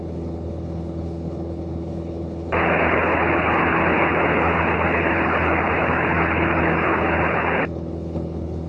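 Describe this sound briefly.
Grumman AA-5B Tiger's four-cylinder Lycoming engine and propeller droning steadily in flight.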